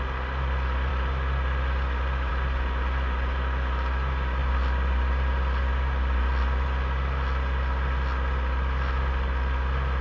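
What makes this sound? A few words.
motorcycle engine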